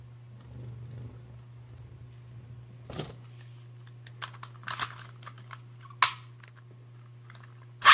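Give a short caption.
A Beyblade Burst top spinning on a plastic stadium floor gives a faint, steady low hum with a few light clicks.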